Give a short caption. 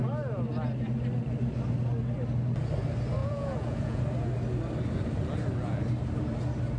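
Engines of classic cars running as they crawl past at low speed, a steady deep drone, over the chatter of a crowd.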